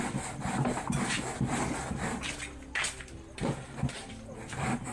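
Peeled cassava root being grated by hand on a metal grater into a steel basin: repeated rasping strokes, about three a second at first, then fewer and more spaced out.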